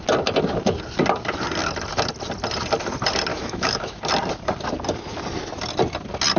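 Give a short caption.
Hand ratchet clicking rapidly and continuously as a long battery hold-down bolt is run up and tightened.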